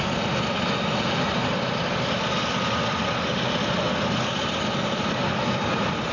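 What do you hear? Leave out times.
Claas Jaguar 970 forage harvester with its MAN V8 engine running under load while chopping sorghum, a loud, steady machine drone, joined by a tractor running close alongside.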